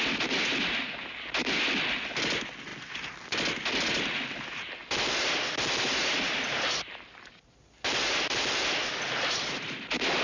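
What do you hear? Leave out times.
Sustained battle gunfire: automatic-weapon bursts mixed with rifle shots, loud and dense.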